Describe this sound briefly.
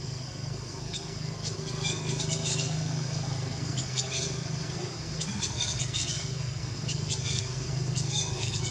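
Outdoor forest ambience.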